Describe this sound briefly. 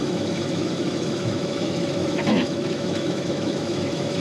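Boat engine running with a steady drone and a constant hum.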